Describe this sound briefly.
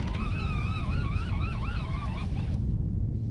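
Wind rumbling and buffeting on the microphone.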